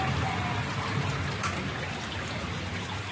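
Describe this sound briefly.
A mountain stream rushing beneath a metal grating walkway in a narrow rock gorge.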